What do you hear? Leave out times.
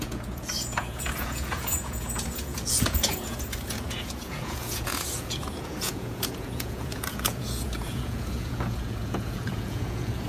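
Scattered clicks, knocks and rustles over a steady low hum, typical of a phone being handled and moved about.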